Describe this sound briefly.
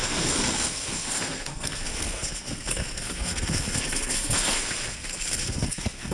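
Mountain bike descending a forest singletrack, heard from a camera on the bike: tyres rolling over dirt and dry leaves, with a steady rumble and many knocks and rattles over bumps.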